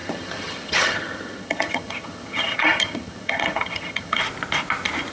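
Small metal clicks and light scrapes of a hand driver turning the pad-retaining bolt into a Shimano hydraulic disc brake caliper. The bolt is only being snugged lightly, not tightened hard. The loudest click comes about two and a half seconds in.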